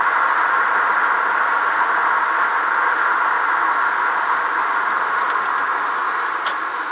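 Steady road and tyre hiss inside a moving car, fading gradually as the car slows behind traffic, with a single short click about six and a half seconds in.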